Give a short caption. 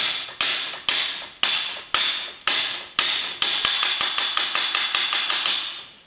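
Hammer blows on metal, driving ball bearings into a heated, expanded metal housing, each blow ringing.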